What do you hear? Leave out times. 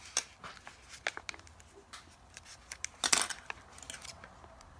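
Scissors snipping through a folded paper bag along its edge, with the paper crinkling and rustling as it is handled.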